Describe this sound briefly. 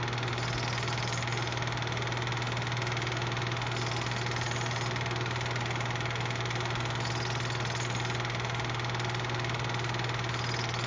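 Steady motor hum with hiss and no change, typical of an 8mm film projector running while its silent film is transferred.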